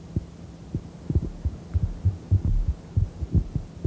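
Steady electrical hum on an old tape recording, with a scatter of soft, irregular low thumps.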